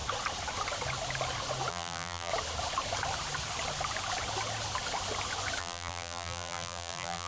Zhonggua River, 成功里 Puli Township - Sound of water
Small streams, In the middle of a small stream, Flow sound
Zoom H2n MS+ XY+Spatial audio
Nantou County, Taiwan